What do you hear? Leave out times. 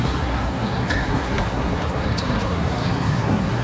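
Ball being kicked and bouncing on a hard outdoor court during a small-sided football game, a few scattered knocks, with brief high squeaks over a steady low background hum.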